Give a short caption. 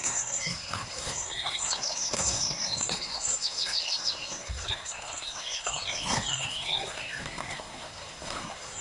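Metal spoon scraping and clinking against the inside of a ceramic mug as a thick cake batter is stirred. Small birds chirp repeatedly in the background, in short bursts of high notes.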